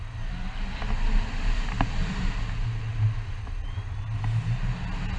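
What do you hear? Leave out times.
Wind buffeting the action camera's microphone during a tandem paraglider flight, heard as a steady low rumble with a faint hiss above it.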